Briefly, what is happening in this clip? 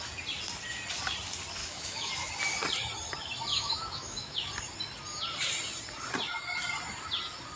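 Forest ambience.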